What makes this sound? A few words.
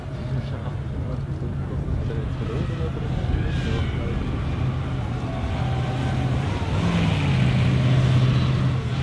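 car engine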